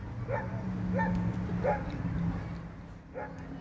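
An animal's short whimpering yelps, four of them spaced about two thirds of a second apart, over a steady low hum.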